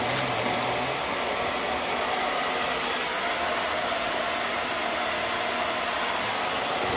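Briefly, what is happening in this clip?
Steady rushing air noise from a running fan-type appliance.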